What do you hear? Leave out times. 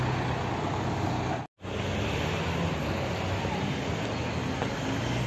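Steady outdoor rushing noise with low rumble, like wind buffeting a handheld microphone.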